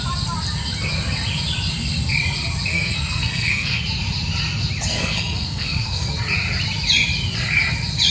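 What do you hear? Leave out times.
Outdoor ambience: small birds chirping in short runs of quick repeated notes over a steady high-pitched insect drone, with a constant low rumble underneath.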